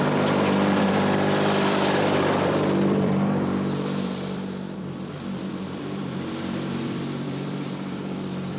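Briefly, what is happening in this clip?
Farm tractor engine running as the tractor approaches, passes close and drives away.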